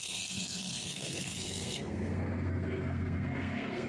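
Stick-welding arc burning on steel rebar: a loud, steady hiss that cuts off abruptly about two seconds in, followed by a quieter low hum.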